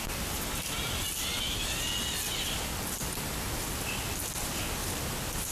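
A sharp click, then a faint high whirr for about a second and a half as the homemade solar tracker's drive swings the parabolic mirror round onto the sun. Scattered faint ticks follow.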